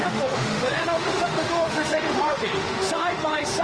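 A pack of dirt-track Pro Mod race cars running hard through a turn, several engines overlapping with their pitch rising and falling as the drivers work the throttle.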